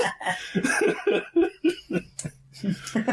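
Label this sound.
laughter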